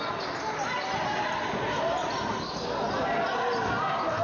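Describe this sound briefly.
Basketball bouncing on the gym floor during a game, under many overlapping indistinct voices of players and spectators, echoing in a large hall.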